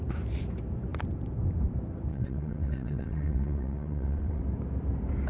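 Steady low rumble of a car's engine and tyres heard from inside the cabin while driving, with a single sharp click about a second in.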